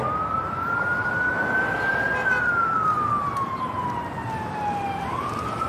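Siren wailing slowly: its pitch rises for about two and a half seconds, falls for about three, then starts rising again near the end.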